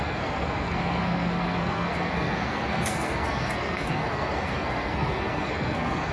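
Steady city background noise: a constant, even rumble and hiss, with a low hum that comes in briefly about a second in.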